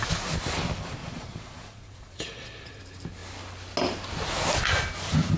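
Handling noises from a metal motorcycle drum brake panel and its parts being worked on a wooden bench: a faint click about two seconds in, then two sharp knocks about three and a half and four and a half seconds in.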